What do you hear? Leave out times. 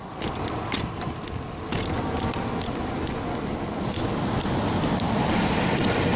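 Bicycle riding over pavement: a steady rumble of wind and tyre noise, with frequent sharp rattling clicks.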